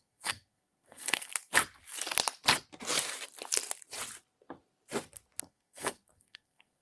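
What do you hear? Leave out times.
Thick clay-mixed slime being squeezed, folded and pressed by hand, giving dense crackling and popping.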